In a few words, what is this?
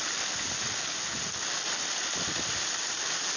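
rain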